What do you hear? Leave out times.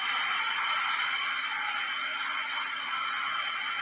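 A steady, even hiss with a faint hum underneath, like air-moving machinery, with no sudden sounds.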